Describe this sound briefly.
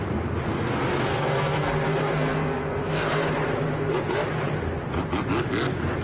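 Monster truck's supercharged V8 engine revving hard in repeated bursts, its pitch rising with each throttle blip, over steady arena noise.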